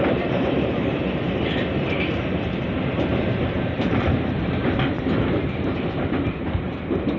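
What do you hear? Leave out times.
Metro train running through a tunnel, heard from inside the car: a steady rumble of wheels on rails with a few sharp clicks from the wheels over rail joints.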